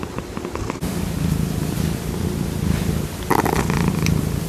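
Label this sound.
cat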